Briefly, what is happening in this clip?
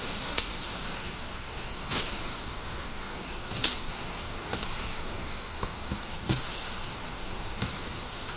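A knife cutting a fresh hazel stick at its base.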